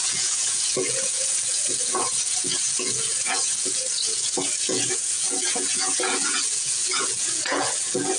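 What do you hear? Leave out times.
Chicken pieces frying in hot oil in a large metal pot, sizzling steadily while a steel ladle stirs and scrapes against the pan.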